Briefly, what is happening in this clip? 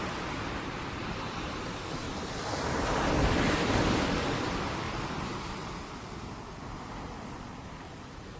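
Ocean surf: waves breaking and washing up a sandy beach.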